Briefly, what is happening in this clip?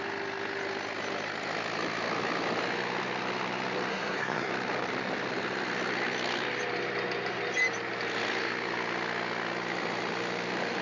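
Ursus C-355 tractor's four-cylinder diesel engine running steadily under load while pulling a spring-tine cultivator in fourth gear, heard up close from the driver's seat.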